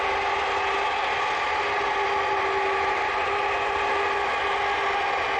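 The four GE CF6-80C2 turbofan engines of a Boeing 747-400 freighter running steadily as it rolls along the runway: constant jet noise with a steady whine over it.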